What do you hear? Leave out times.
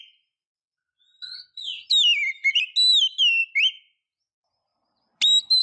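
Oriental magpie-robin singing: several bursts of fast, varied whistled and warbled phrases.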